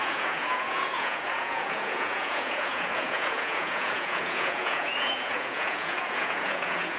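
Audience applauding steadily, with a few short whoops rising over the clapping.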